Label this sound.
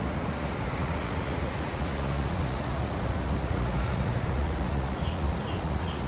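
ambient noise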